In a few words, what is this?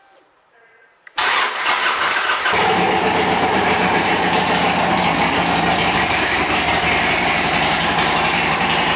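motorcycle engine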